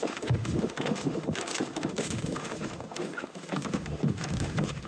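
Footsteps on weathered wooden dock planks: irregular taps and knocks, a louder one about half a second in.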